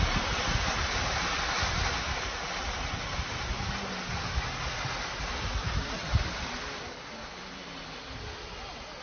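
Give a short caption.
Waterfall rushing with a steady roar of falling water.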